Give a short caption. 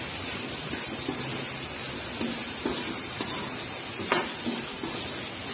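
Ground beef and strips of carrot and bell pepper sizzling steadily in oil in two steel woks, stirred with a metal spoon that gives a few sharp clinks against the pan.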